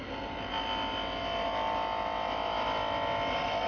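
Spindle gouge cutting a spinning wooden spindle on a wood lathe, rolling a bead: a steady whine and hiss of the cut over the running lathe, getting louder from about half a second in.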